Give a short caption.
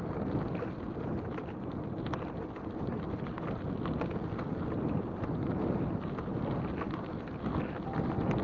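Wind buffeting the microphone of a camera on a moving mountain bike: a loud, steady rushing noise, with scattered small clicks and rattles from the bike over rough ground.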